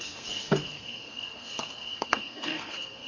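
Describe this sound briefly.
A steady high-pitched chorus of night insects, with scattered knocks and clatters of things being handled.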